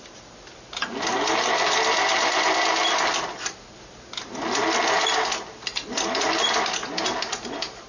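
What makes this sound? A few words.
sewing machine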